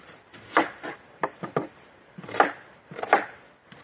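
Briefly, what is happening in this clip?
Kitchen knife cutting raw beef on a wooden cutting board.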